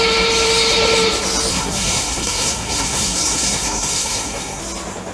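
A toy steam locomotive's whistle sounds one steady tone for about two seconds over a steam-like hiss. A steady hissing running noise follows and slowly fades.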